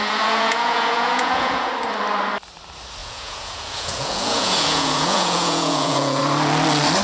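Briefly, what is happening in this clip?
Rally car engines driven hard on a gravel forest stage, their pitch climbing and dropping repeatedly with gear changes and throttle lifts as each car passes.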